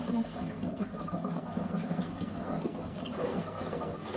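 Water running and splashing into a wash tub as a wet poodle is bathed.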